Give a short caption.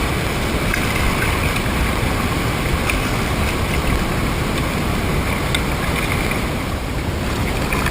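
Shallow river rapids rushing and rippling past a canoe, the water noise fading as the riffle gives way to calmer water. A few sharp knocks.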